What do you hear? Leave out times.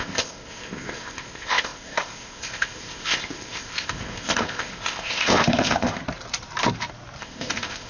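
Split firewood logs knocking and clattering against one another as they are handled and laid into a clay oven.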